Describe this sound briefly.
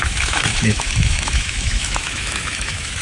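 Water from a solar-powered submersible pump jetting out of a 1½-inch PE pipe and splashing onto bare dirt: a steady hiss of spatter.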